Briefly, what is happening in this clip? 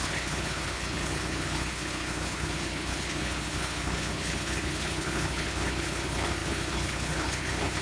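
Cheap pressure washer running steadily under load while spraying water, its motor hum mixed with the hiss of the spray.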